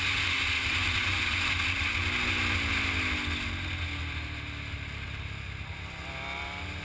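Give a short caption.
Motorcycle engine heard from a camera on the moving bike, over a steady rush of wind and road noise.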